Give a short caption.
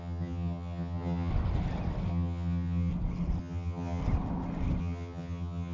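Strong gusty wind buffeting the microphone in an uneven low rumble.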